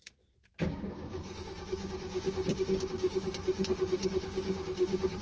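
1986 Ford F250 pickup's engine being cranked on its starter, a steady whir with a fast rhythmic pulse that starts suddenly about half a second in and keeps going. The truck had run out of gas and has just been refilled, so it is cranking to draw fuel back up.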